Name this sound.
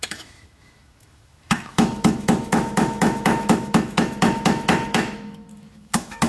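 scraper blade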